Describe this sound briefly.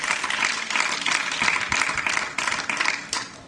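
Small audience applauding.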